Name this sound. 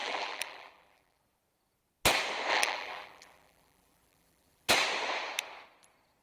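pistol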